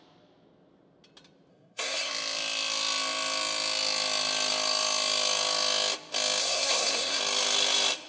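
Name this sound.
power tool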